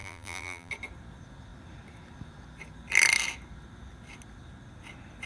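Small bowl scraping and knocking against the paving stones as a cat eats from it. There are a few light clicks, one louder scrape about midway, and another near the end.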